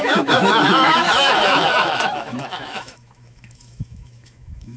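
People laughing heartily for about three seconds, then it goes quiet, leaving a single click and a few soft handling knocks.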